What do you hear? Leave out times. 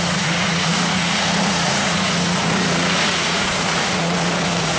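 Modified pulling tractor's engine running at full power under load as it drags the weight sled down the track.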